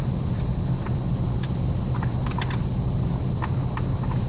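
Scattered small clicks and taps of a plastic shroud on a Honda CTX 1300 motorcycle being worked loose by hand, over a steady low hum and a faint high whine.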